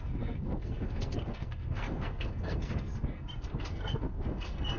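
Small sailing yacht underway on choppy water: a steady low rumble with frequent clicks and knocks throughout.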